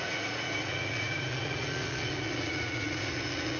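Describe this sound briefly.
Duqueine D08 LMP3 car's Nissan 5.6-litre V8 running at idle in the garage.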